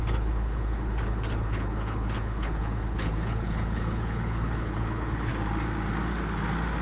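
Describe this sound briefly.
Heavy diesel farm machinery running steadily while maize is chopped.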